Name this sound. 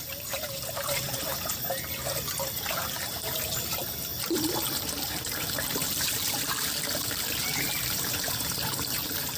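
water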